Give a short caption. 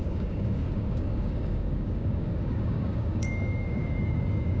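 Airbus A320 cabin at takeoff thrust: the jet engines and rushing air make a steady, heavy rumble through the takeoff and climb-out.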